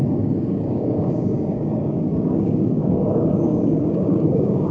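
Distant jet engines of the Thunderbirds' F-16 fighters, heard as a steady low rumble.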